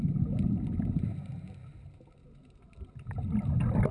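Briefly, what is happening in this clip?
Scuba diver breathing underwater.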